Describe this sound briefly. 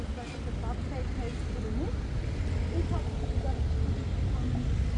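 City street ambience: a steady low rumble of road traffic, with passersby talking indistinctly.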